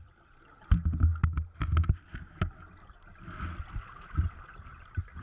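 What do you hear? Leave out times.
Scuba diver breathing through a regulator underwater.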